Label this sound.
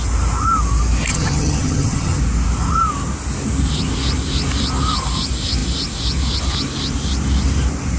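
birds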